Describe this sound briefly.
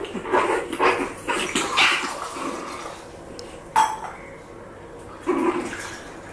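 Adult shih tzu and a young shih tzu puppy playing and mouthing.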